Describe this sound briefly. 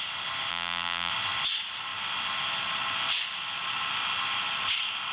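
Roco H0 model steam locomotive's sound decoder playing steam-engine sounds through the model's small speaker.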